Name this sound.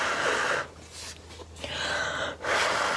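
blowing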